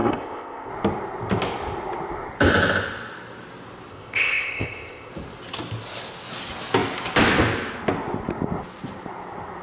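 Kitchen cabinet doors being opened and shut by hand: a run of knocks and hinge clicks, with louder bangs about two and a half and four seconds in. A further cluster of clacks near the end comes as the dishwasher door is opened.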